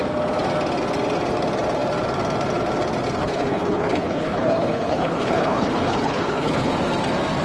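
M270 MLRS tracked rocket launchers driving past at close range: loud, rapid clattering of steel tracks over the road over a running diesel engine, with faint wavering whines.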